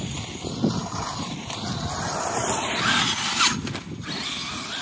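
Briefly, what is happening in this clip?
Electric Losi 5T 1/5-scale RC truck, converted to a Hobbywing 800 kV brushless motor on 8S, driven hard: a motor whine that rises and falls in pitch with the throttle, over tyre noise on loose gravel.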